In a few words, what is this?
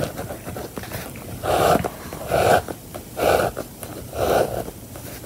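pen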